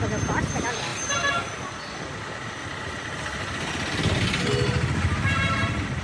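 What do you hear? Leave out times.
Street traffic at slow speed: engines running close by.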